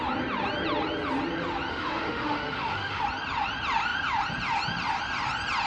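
Emergency-vehicle sirens sounding in a fast yelp, more than one overlapping, each sweeping up and down about three times a second.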